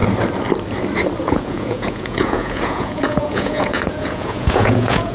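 Close-miked eating sounds: irregular crunchy bites and chewing, with a longer noisy burst near the end.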